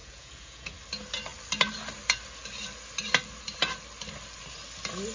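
Diced vegetables sizzling steadily in an enameled cast-iron Dutch oven as a metal spoon stirs them, with sharp irregular clinks of the spoon against the pot.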